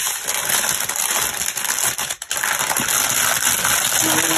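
Plastic bags of diamond-painting drills crinkling and rustling as they are handled and packed away, with a short low hum near the end.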